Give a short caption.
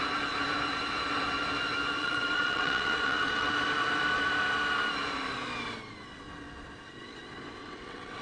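Honda VFR400 NC30's V4 engine running as the bike rides along.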